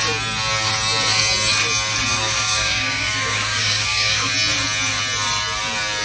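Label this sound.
electric shaver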